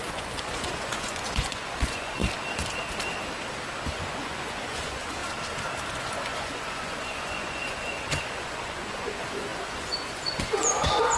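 Farm fowl calling: a run of rapid, pulsing calls starts about ten seconds in, with high chirps over them. Earlier, a few sharp thumps sound about one to two seconds in.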